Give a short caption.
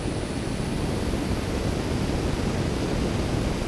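Wind rushing over the onboard camera of a radio-controlled FPV airplane in flight, with the high, thin whine of its motor.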